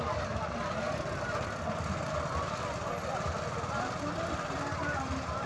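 Fairground noise at a spinning kiddie airplane swing ride: a steady low machine rumble under a crowd of voices chattering. A voice says "okay" at the very end.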